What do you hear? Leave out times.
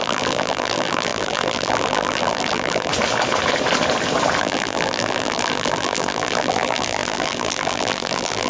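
A large pot of afang soup boiling on the stove: steady bubbling with many small pops.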